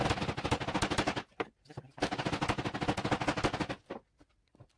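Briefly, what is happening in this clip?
Rattle of a spray can being shaken.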